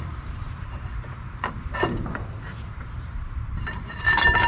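A steel wrench clinks against the rusted nuts of a truck's spoke-wheel hub: a few sharp metallic clicks, then a cluster of ringing clanks near the end.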